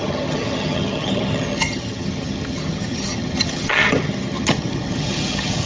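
Light metallic clinks and knocks as an aluminium launching-wheel bracket is handled and set against a boat's transom, a few sharp taps with the loudest about three and a half seconds in.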